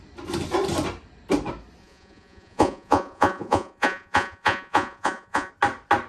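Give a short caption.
Thick solid birch boards knocked down onto metal bar clamps and slid and rubbed against each other during a panel glue-up.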